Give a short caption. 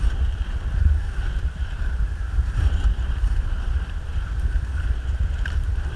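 Inline skate wheels rolling steadily over pavement and asphalt with a continuous whir and a faint high hum, a few light ticks from small bumps, and wind buffeting the body-mounted microphone as a gusty rumble.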